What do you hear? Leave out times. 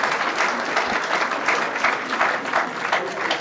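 Audience applauding.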